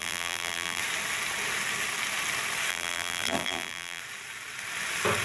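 Ginger paste and tomato sizzling in oil in a frying pan as ground spices are tipped in. A couple of sharp clinks come about three seconds in. The sizzle then drops quieter for about a second and a half, until a knock brings it back up.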